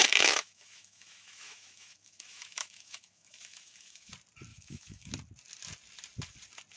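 Thin plastic bags crinkling as plastic-wrapped clothes are handled and lifted out of a cardboard box. The loudest rustle comes right at the start, followed by lighter crackles and a few soft bumps of handling, with more crinkling near the end.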